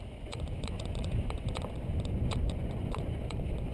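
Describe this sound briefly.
Mountain bike riding over a dry, rocky dirt singletrack: a steady rumble and rattle of tyres and bike over the trail, with a few sharp clicks and knocks now and then as it hits rocks.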